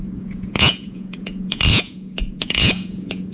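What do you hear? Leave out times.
Balisong trainer being flipped for a sound test: an irregular run of sharp metal clicks and clacks as the blade and handles swing on their pivots and strike.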